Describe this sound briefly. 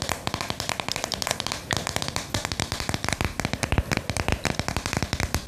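Long fingernails tapping rapidly on a plastic phone case held right at the microphone, making a dense, continuous run of quick clicks.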